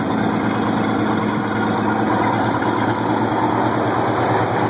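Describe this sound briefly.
1955 International R120 pickup's engine idling steadily, warming up after a cold start.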